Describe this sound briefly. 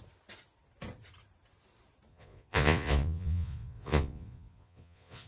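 Metal lid of a sheet-metal wax melter box being put on. A couple of light knocks come first.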